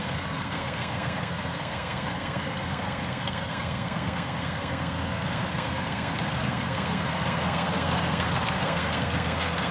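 Kubota DC-105X rice combine harvester's diesel engine running steadily as the machine cuts rice, growing louder as it comes closer.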